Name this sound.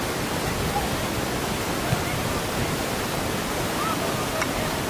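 wind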